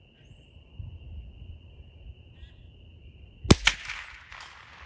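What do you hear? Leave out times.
A single shot from a Ruger American Rimfire Long Range Target bolt-action .22 LR rifle.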